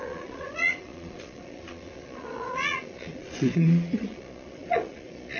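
Domestic cat meowing, short rising calls about a half and two and a half seconds in, then a louder low-pitched sound about three and a half seconds in and a sharp click shortly after.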